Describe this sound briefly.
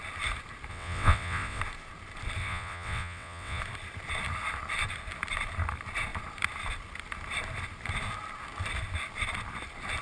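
Skis running over snow, a steady hiss, with irregular low rumbling of wind on the microphone and scattered knocks.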